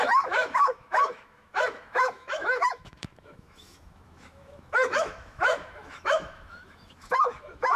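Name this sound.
dog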